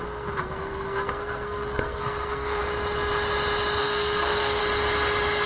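Electric ducted fans of a small RC F-15 Eagle jet at low taxi power: a steady electric whine with a rising hiss that grows louder toward the end.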